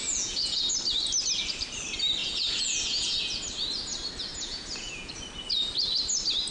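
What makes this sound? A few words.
birds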